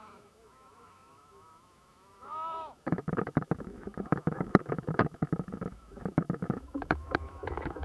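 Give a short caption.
Motors of radio-controlled cars whining, their pitch rising and falling as they speed up and slow down around the track.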